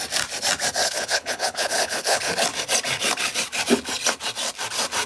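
The saw blade of a Leatherman multi-tool sawing through cured spray foam insulation in quick, even back-and-forth strokes.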